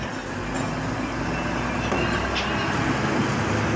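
Road traffic with a steady low engine rumble that builds slightly, and a single sharp click about two seconds in.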